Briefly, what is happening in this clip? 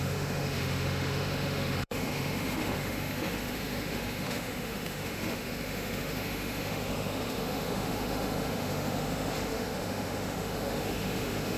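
Heavy-machinery engine sound running steadily.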